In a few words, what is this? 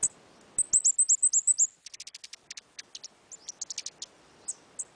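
bird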